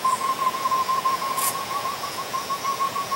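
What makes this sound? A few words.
bird call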